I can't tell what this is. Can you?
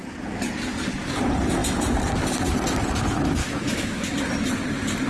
Sound effects > Vehicles
final bus 35
Bus Sound captured on iphone 15 Pro.
bus, finland, hervanta